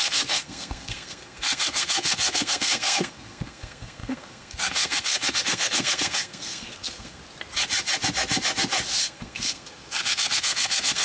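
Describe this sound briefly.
A small ink-loaded sponge rubbed in rapid short strokes over the edges of cardstock, sponging ink onto the paper.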